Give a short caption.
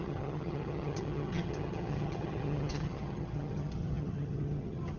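Tour minibus driving, heard from inside the cabin: steady engine and road rumble.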